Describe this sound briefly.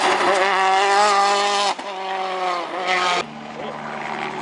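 Citroën DS3 WRC rally cars at full attack: the engine's revs climb hard through each gear, drop on the lift and downshift into corners, and pick up again, over several passes with abrupt changes between them.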